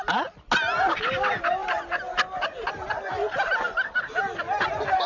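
Several people laughing and snickering over excited chatter.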